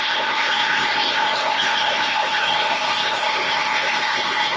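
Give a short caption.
An electric motor driving a gearbox and two belt-driven alternators runs steadily with a constant whine, while a stick-welding arc crackles at times.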